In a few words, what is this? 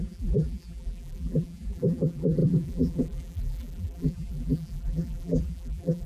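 whiteboard marker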